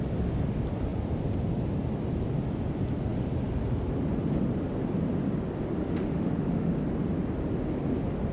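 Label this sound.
surf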